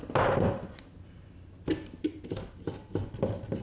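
A Steadicam Merlin 2 stabilizer, camera mounted, being handled over a wooden tabletop and set on its docking stand. There is one solid knock about a third of a second in, then after a short pause a run of light taps and clicks.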